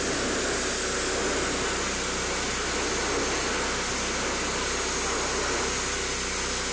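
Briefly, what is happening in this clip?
Gas pressure washer's engine running steadily.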